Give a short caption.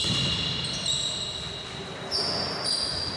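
Basketball shoes squeaking on a hardwood court as players run and cut, many short high squeaks overlapping one another, with the thud of a basketball bouncing.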